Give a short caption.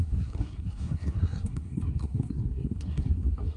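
Water churning and sloshing around the hulls of a small homemade catamaran as a hand-worked pole lever drives its underwater fish-tail fin.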